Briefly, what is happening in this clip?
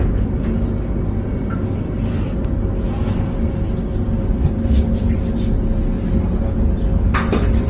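Steady hum inside the carriage of a class 710 electric train.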